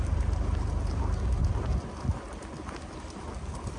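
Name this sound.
footsteps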